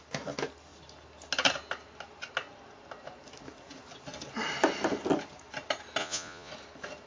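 Irregular small metallic clicks and clinks of a screwdriver and small screws, spacers and washers on the aluminium frame of an aircraft instrument being dismantled, with a denser run of clicks about four and a half seconds in.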